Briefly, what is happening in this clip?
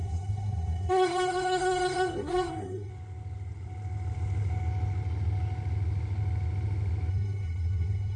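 GE diesel-electric locomotive running past at low speed with a steady engine drone.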